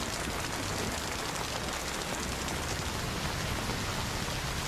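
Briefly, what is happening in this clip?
Steady heavy rain falling on a wet street, an even hiss with no breaks.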